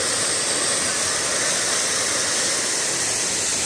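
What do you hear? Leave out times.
Waterfall cascading over rocks up close: a steady, loud rush of water.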